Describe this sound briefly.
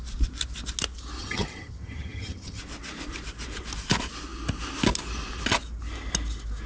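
Hoof knife paring the sole and frog of a horse's hoof: irregular short scraping cuts with sharp clicks.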